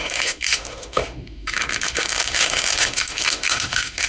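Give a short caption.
Stiff clear plastic packaging crinkling and crackling in irregular bursts as it is cut with scissors and pulled apart by hand.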